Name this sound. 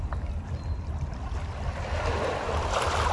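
waves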